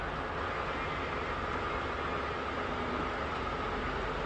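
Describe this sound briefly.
Fishing boat's engine running steadily under way, a loud, even drone heard from inside the boat's cabin.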